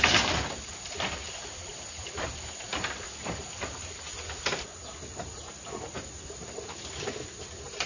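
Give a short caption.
Steady high-pitched drone of insects such as cicadas or crickets.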